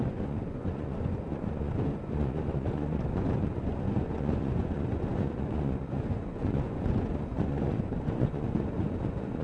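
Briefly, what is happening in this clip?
Steady wind rush over an action-camera microphone on a motorcycle cruising at road speed, with the running Honda Deauville NT650V's V-twin engine and road noise blended in underneath. It stays even throughout, with no gear changes or revving standing out.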